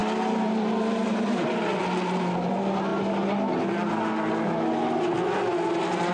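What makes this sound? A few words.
race car engine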